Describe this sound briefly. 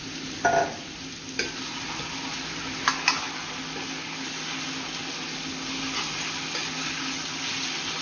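Mutton and sliced onions in masala sizzling in a black kadai while being stirred and turned with a spatula, a steady frying hiss.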